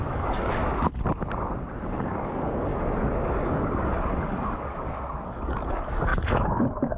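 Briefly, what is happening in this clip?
Wind rushing over a GoPro's microphone mixed with the wash of breaking waves and water, a loud, steady roar. It turns briefly muffled.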